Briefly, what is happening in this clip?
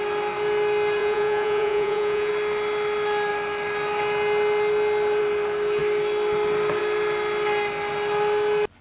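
Router spinning at high speed in a Bosch benchtop router table, a steady high whine over cutting noise as a wooden cutting board is fed along the fence past the bit.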